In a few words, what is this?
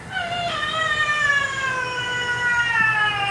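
cat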